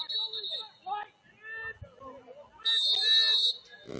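Referee's whistle blown twice during a lacrosse game: a short blast near the start, then a longer, louder blast about three seconds in. Voices call out on the field around it.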